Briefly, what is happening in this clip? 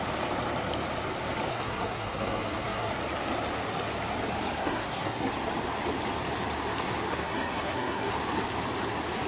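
Shallow river flowing fast over a bed of rounded stones: a steady, even rush of running water.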